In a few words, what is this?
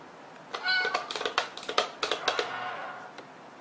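cat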